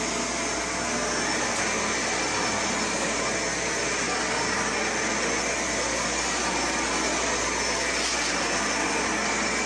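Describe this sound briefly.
VacMaster vacuum cleaner running steadily, with a couple of faint clicks.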